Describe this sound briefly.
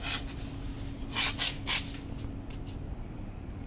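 A kitten scrabbling at a cloth toy on a string, its claws and the toy scraping on a painted concrete floor.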